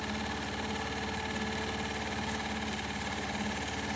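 A boat's engine running steadily at low speed, a constant drone with an even low pulse.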